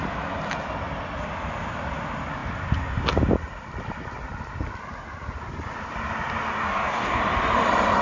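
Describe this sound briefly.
Cars passing on the street one after another, each a swell of engine and tyre noise that rises and fades.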